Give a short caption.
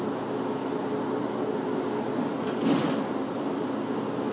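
A city bus heard from inside while driving.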